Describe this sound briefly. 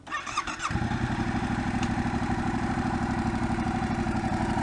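Yamaha Tracer 7's 689 cc parallel-twin engine being started: the starter cranks with a short rising whine.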